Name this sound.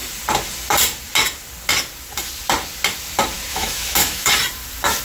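spatula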